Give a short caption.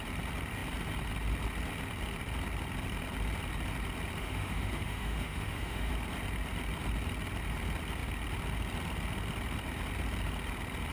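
Piper Archer III's four-cylinder Lycoming engine and propeller running steadily in flight, with rushing wind noise.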